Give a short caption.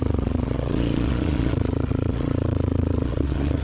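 ATV engine running on the trail.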